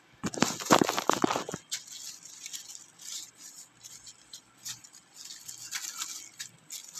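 Plastic food-prep glove crinkling and rubbing over raw seasoned fish as a hand mixes spices into it, with a loud stretch of rapid scratchy rubbing about half a second in, then fainter rubbing.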